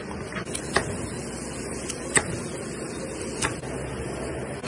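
Kitchen work sounds: a steady background hum with four sharp knocks and clicks about a second apart, the loudest about halfway through, from a knife cutting a gurnard on a plastic cutting board and from utensils.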